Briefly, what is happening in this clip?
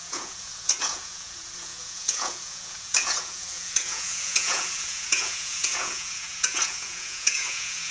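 Chicken masala sizzling as it fries in a kadai.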